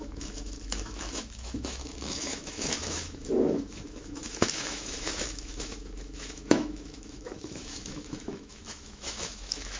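Clear plastic shrink-wrap film crinkling and tearing as it is peeled off a metal box, with a couple of sharp clicks about four and a half and six and a half seconds in.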